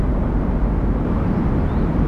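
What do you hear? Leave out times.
Steady low outdoor rumble of background noise, with faint, short, high bird chirps now and then.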